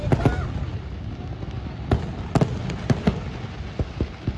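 Fireworks going off in an irregular string of sharp bangs: a quick cluster right at the start, then single bursts about half a second apart, and smaller pops near the end.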